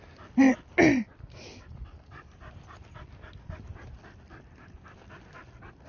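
A dog panting in quick, even breaths, after two short loud barks about a second in.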